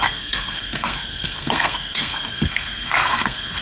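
Chopsticks stirring raw loaches coated in pounded galangal in a stainless steel bowl: wet squelching with irregular sharp clicks of the chopsticks against the metal, several of them spread across a few seconds.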